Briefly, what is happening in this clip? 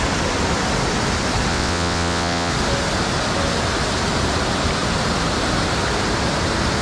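Mountain stream water rushing steadily, a loud, even rush.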